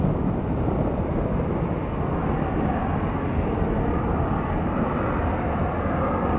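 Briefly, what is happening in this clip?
Cessna Citation Mustang's twin Pratt & Whitney PW615F turbofans at takeoff power.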